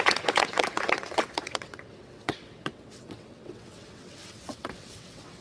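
Audience clapping, dense at first and dying away about one and a half seconds in, then a few scattered claps.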